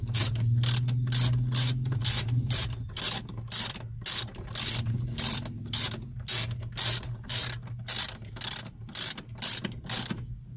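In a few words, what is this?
screwdriver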